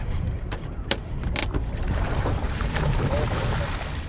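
Low rumbling wind and handling noise on the camera microphone aboard a boat, with a few sharp knocks in the first two seconds.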